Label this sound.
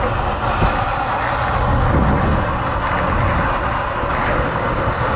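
motor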